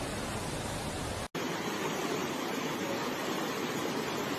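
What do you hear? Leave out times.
Rushing floodwater from a dam break.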